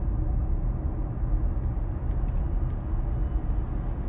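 Road and tyre noise heard inside the cabin of a moving Tesla Model Y electric car: a steady low rumble with no engine sound.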